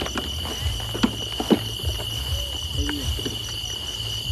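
Night chorus of crickets and other insects: one steady high trill with a higher pulsing trill above it, about six pulses a second. Rustling and crackling of dry cornstalks and grass as someone walks through them, with two sharper clicks about one and a half seconds in.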